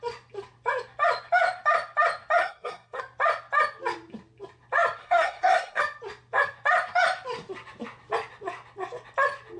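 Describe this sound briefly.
Yellow Labrador retriever 'talking'.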